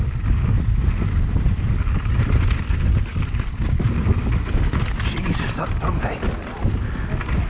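Wind rushing over a GoPro action camera's microphone on a moving mountain bike, mixed with the rumble of tyres on a dirt trail. A burst of sharper rattles comes about four and a half to five and a half seconds in.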